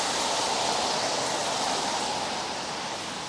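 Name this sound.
car tyres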